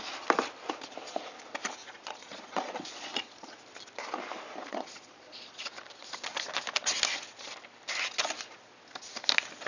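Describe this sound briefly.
Cardboard packaging and paper leaflets handled by hand: irregular rustling, crinkling and light tapping of paper and card.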